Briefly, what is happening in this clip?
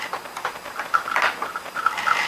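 OO gauge model locomotive running along the track, its small electric motor and wheels whirring steadily.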